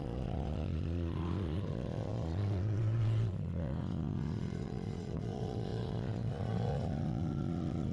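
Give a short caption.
Honda CRF70F's small four-stroke single-cylinder engine being ridden around a dirt motocross track, its pitch rising and falling repeatedly as the throttle is opened and rolled off.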